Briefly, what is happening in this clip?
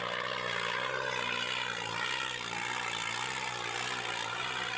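New Holland tractor's diesel engine running hard under heavy load as the tractor churns through sand. It is a steady, loud drone with a wavering pitch.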